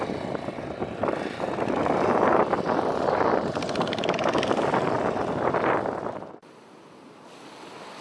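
Rushing wind and sea noise buffeting the microphone at the waterside, loud and uneven. It cuts off abruptly about six and a half seconds in to a much quieter soft hiss that swells gently near the end.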